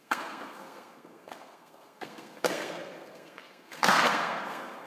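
Sparring sticks striking each other, gloves and padded gear: several sharp hits, the loudest about four seconds in, each ringing on in a large echoing hall.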